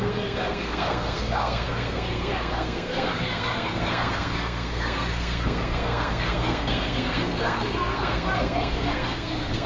大溪黃昏市場, 桃園市大溪區 - Traditional dusk market
Traditional dusk market
Taoyuan City, Taiwan, 9 August, 15:58